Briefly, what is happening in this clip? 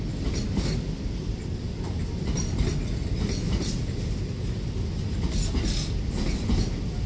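Container freight train hauled by a Class 66 diesel locomotive rolling past at low speed: a steady low rumble with wheels clicking and clattering over points and rail joints.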